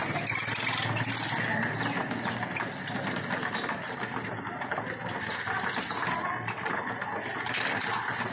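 A flock of budgerigars chattering and chirping while they feed, with busier bursts of chirps about half a second in and again near the end.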